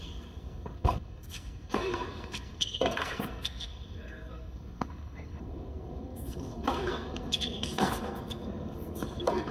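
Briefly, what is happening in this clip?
Tennis balls struck by rackets and bouncing on a hard court in a rally.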